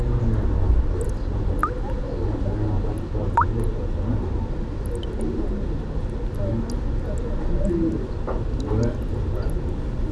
Taizoin, zen garden, Kyoto - chōzubachi, bamboo tube, water drops